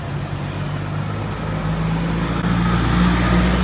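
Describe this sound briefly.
A motor vehicle driving past on the road.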